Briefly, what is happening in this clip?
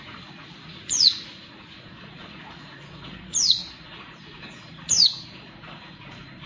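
A caged female white-eye (pleci) gives six short, sharp calls.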